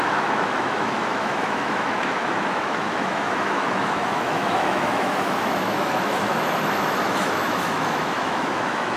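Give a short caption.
Steady din of a construction site, with the engines of heavy equipment and trucks running together.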